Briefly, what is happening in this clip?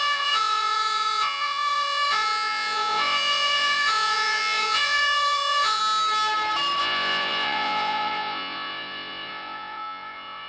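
Scania P400 fire engine passing on an emergency run with its two-tone siren sounding. Before the siren there is a steady rush of traffic.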